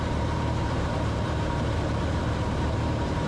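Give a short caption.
Cessna 182's piston engine and propeller running steadily in flight, heard inside the cockpit: a low, even drone with a thin steady tone above it.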